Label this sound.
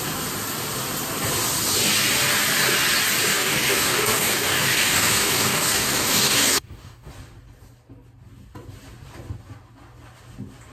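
shower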